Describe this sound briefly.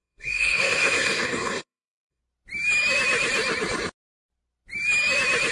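Horse whinnying.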